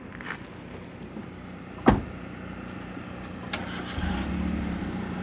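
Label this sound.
vehicle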